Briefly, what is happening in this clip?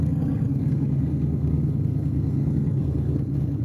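Gen3 Ford 5.0 Coyote V8 cold-starting on a test stand and running at a steady fast idle.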